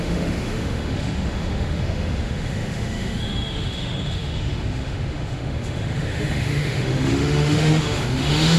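Street traffic: a steady rumble of vehicle engines, with one vehicle passing close and growing louder near the end.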